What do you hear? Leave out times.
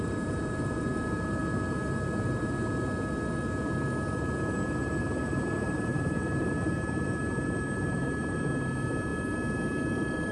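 Helicopter turbine engine and rotor running, heard from inside the cabin.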